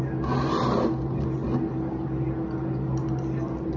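A steady low hum runs throughout, with a brief rustle about half a second in.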